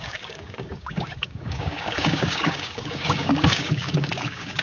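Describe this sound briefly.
Water sloshing and trickling as a rubber-bucket catfish trap is hauled up by its line beside a wooden canoe and lifted from the river, water pouring out of it in two longer spells, with a couple of sharp knocks against the boat.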